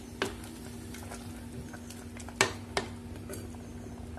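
Steel ladle stirring thick cooked moong dal in a clay pot, with a few sharp clinks of the ladle against the pot, the loudest about two and a half seconds in. A steady low hum runs underneath.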